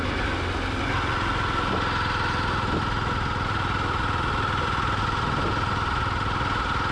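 Motorcycle engine running steadily while riding, with a brief drop in the sound just after the start.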